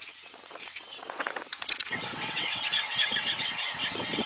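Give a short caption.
Outdoor bush ambience: small birds chirping and a steady high-pitched buzz.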